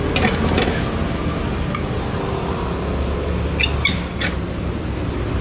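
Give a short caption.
Scattered plastic clicks and short squeaks from the copier's panels and latches as hands work them, over a steady low hum.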